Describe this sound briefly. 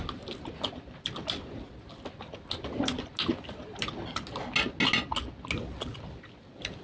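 Close-miked eating by hand: wet chewing and mouth sounds, with fingers squishing rice and fish curry against a plate.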